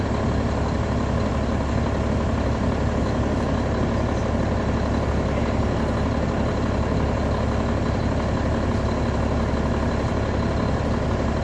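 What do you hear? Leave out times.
Caterpillar C13 ACERT diesel engine of a 2009 NABI 40-SFW transit bus, heard from the rear seats inside the bus, running steadily.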